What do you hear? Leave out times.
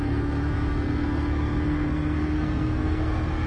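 Ducati Monster 821 with an Akrapovic exhaust: its 821 cc L-twin engine runs while the bike is ridden, with wind noise over the microphone.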